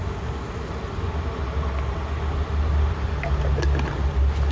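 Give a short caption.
Fuming nitric acid poured into a glass beaker onto cadmium metal, which fizzes as it reacts and starts to dissolve. There are scattered small clicks over a steady hiss, with a low hum underneath.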